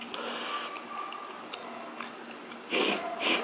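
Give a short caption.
Close-up chewing of sticky mochi rice cakes, with small wet mouth clicks.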